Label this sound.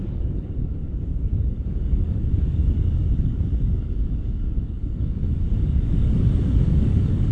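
wind noise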